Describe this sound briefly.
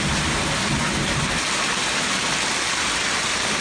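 Heavy rain pouring down in a steady hiss.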